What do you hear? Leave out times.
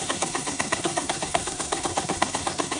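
Model single-cylinder steam engine built from a KLG spark plug, running on compressed air with twin flywheels, giving a rapid, even beat of exhaust puffs and mechanical clatter. It runs smoothly and steadily, freshly run in.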